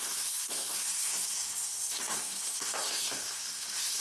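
Sliced tomatoes, onions and green chillies sizzling in butter in a steel saucepan, stirred with a metal spoon that scrapes and clinks irregularly against the pan.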